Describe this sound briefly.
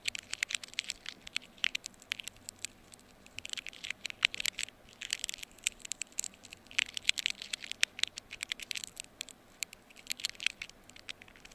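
Ear pick scraping inside an ear canal.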